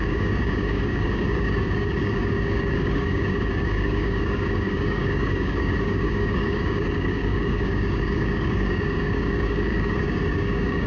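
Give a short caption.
Motorcycle engines idling steadily close by, a low rumble with a constant pitch.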